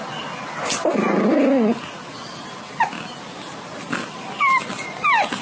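Pug puppy vocalising: a low, wavering grumble lasting under a second about half a second in, then three short high whimpers that slide down in pitch in the second half.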